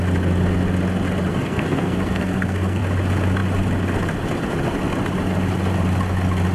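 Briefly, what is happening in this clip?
Kubota rice combine harvester running steadily while cutting and threshing standing rice: a continuous low engine hum under a broad, even mechanical noise.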